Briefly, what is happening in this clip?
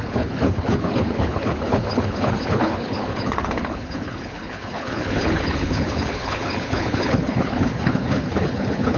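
Stone jaw crusher running and crushing rock.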